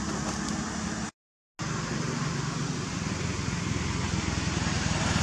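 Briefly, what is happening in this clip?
Road traffic: steady engine and tyre noise.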